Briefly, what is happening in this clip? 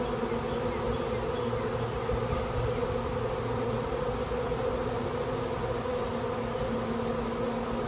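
Steady, dense buzzing hum of a honeybee swarm in flight: tens of thousands of bees circling and moving into a stack of empty bee boxes set as a swarm trap, heard from right among the flying bees.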